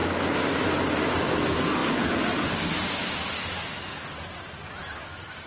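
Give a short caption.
SheiKra roller coaster train hitting its splashdown pool, throwing up a wall of spray.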